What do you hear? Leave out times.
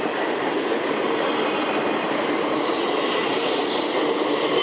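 Empty intermodal spine cars and flatcars of a freight train rolling past on steel wheels: a steady rumble and rattle of wheels on rail, with high-pitched wheel squeal coming and going.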